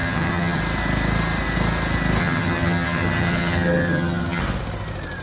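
Bajaj-M 5000 PS 5 kW portable petrol generator running steadily with a high whine over the engine note, then switched off about four seconds in: the whine falls in pitch and the engine runs down.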